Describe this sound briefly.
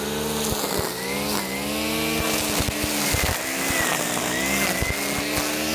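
Stihl FS 90 R string trimmer's small 4-MIX engine running while cutting grass, its speed rising and falling over and over.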